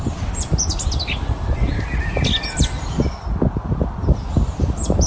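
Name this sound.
bird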